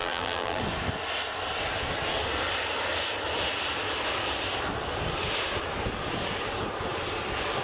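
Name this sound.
jet airliner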